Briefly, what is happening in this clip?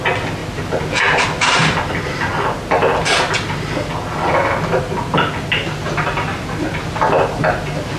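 Bass clarinet played with extended technique: a scattered run of short clicks and pops instead of sustained notes.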